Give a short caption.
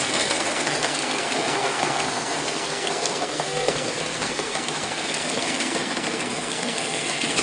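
Märklin HO-scale model trains running on the layout: the small electric motors make a steady whirr, and the wheels keep clicking over the track.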